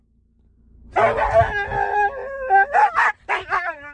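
A Siberian husky 'talking': after a brief hush it starts, about a second in, into a run of loud, drawn-out, wavering howl-like calls, worked up at the sight of a deer.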